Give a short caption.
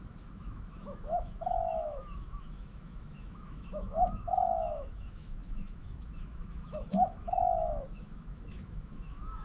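Spotted dove cooing.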